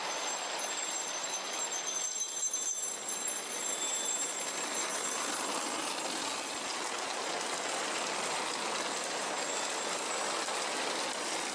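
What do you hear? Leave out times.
Thousands of 15–17 mm glass marbles rolling en masse across a wooden marble run, clicking against each other and against the board's wooden obstacles and rails: a dense, steady rattling clatter.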